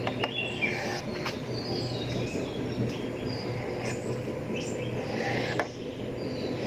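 Small birds chirping and twittering throughout, many short quick calls, over a low steady hum, with a few sharp taps.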